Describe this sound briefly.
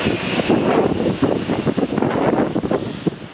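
Northern Class 150 diesel multiple unit pulling away and running off over the pointwork, its engine and wheel noise fading into the distance, with wind buffeting the microphone.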